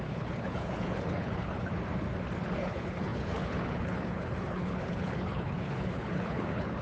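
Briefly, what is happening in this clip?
Small coastal cargo ship passing close, its diesel engine giving a steady low drone under the rush of water from its bow wave.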